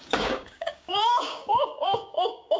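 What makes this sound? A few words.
laughter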